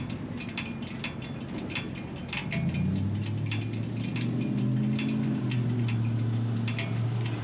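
Irregular sharp ticking from a hot Harley-Davidson Milwaukee-Eight 114 engine and its exhaust pipes cooling just after a ride, the metal contracting as it cools. A low engine drone comes in about two and a half seconds in and fades out near the end.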